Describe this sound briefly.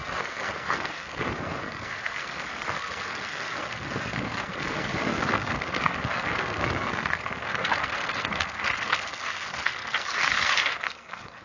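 Wind rushing over the microphone of a phone carried in an open-backed jeep, mixed with the vehicle's engine and road noise.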